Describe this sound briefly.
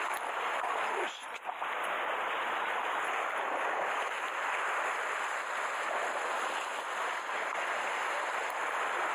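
Sea surf washing and splashing against a rocky shore, a steady hiss of moving water.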